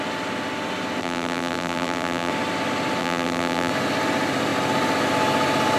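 A heavy vehicle's engine running steadily with a constant whine, growing gradually louder.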